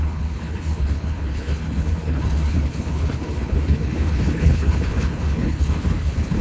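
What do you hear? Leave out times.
Tank cars of a freight train rolling past: a steady, heavy low rumble of steel wheels on rail, with faint clicks running through it.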